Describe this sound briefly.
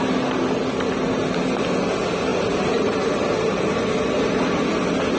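Busy street ambience: people talking in the background over a steady hum of engine noise from traffic.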